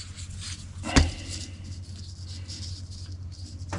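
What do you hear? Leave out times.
Vinyl stickers being handled and laid out on a rubber-matted workbench: light rustling and scattered taps and clicks.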